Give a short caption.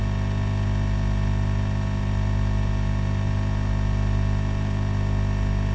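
Steady electrical mains hum, a strong low tone with many higher overtones, holding level throughout.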